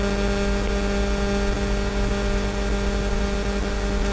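Steady electrical mains hum on the recording, with a couple of faint computer keyboard clicks, about a second in and near the end.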